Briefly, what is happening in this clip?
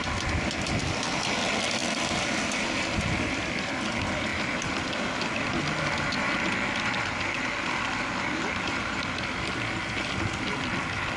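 A 16mm-scale live steam garden-railway locomotive running along the track, heard from on board: a steady steam hiss and rumble with rapid, uneven clicking of wheels on the rails.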